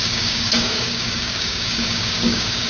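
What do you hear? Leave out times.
Chicken and broccoli sizzling steadily as they are stir-fried in a nonstick pan and turned with a plastic spoon.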